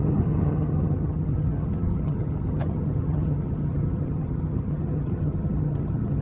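Steady cabin roar of an Airbus A320 in flight, the engine and airflow rumble heard from a passenger seat, with a faint click about two and a half seconds in.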